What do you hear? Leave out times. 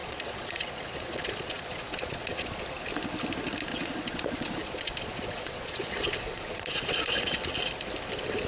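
Underwater ambient noise picked up by a submerged camera.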